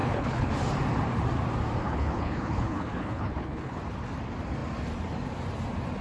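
Suzuki Katana's 999 cc inline-four engine idling steadily, a dense low exhaust rumble.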